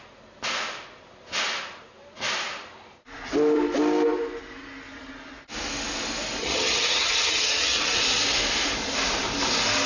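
Small steam locomotive: four exhaust chuffs about a second apart, then two short toots on its steam whistle, then a loud steady hiss of steam blowing out from the cylinder cocks.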